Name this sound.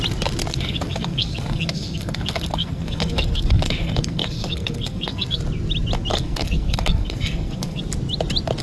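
chick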